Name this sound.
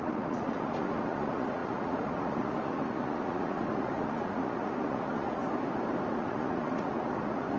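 airliner cabin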